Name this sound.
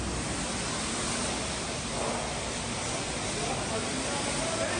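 car wash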